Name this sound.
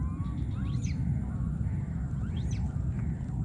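monkey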